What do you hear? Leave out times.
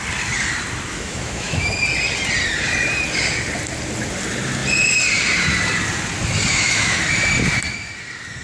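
A flock of feral parrots squawking loudly and continuously from the street trees, many harsh, screechy calls overlapping one after another.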